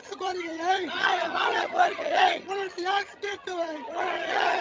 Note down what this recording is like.
Mahatma Gandhi Road - Pondicherry, Manifestation, Ambiance